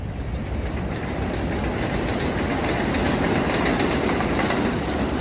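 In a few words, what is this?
subway train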